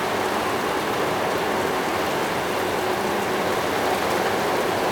Soundscapes > Other
An evening recording from a semi-open window perspective.